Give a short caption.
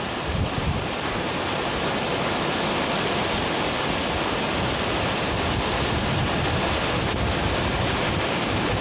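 Wind outdoors.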